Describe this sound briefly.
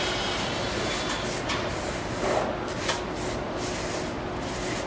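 Steady room noise with a faint low hum, broken by a few short soft knocks.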